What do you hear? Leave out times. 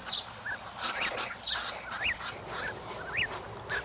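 Hedgehog snuffling as it forages.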